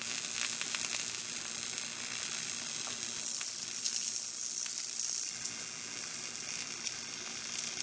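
AC TIG welding arc on 3003 aluminum sheet fed with 6061 filler rod: a steady hiss with a low hum underneath, growing louder for a couple of seconds about three seconds in.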